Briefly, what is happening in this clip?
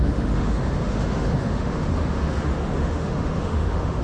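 Steady city street background noise: a low rumble with an even hiss above it and no single event standing out.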